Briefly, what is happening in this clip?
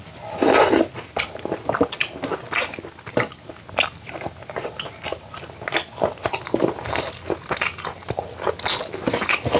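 Close-miked eating by hand: chewing with crunching and irregular wet mouth clicks as fried rice with Manchurian gravy is eaten, along with fingers squishing the rice and gravy together on a steel platter.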